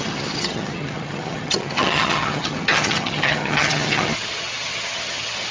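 Eatery ambience with a steady traffic hum. From about one and a half to three and a half seconds in come several sharp clinks and clatters of tableware: spoon, chopsticks and bowl.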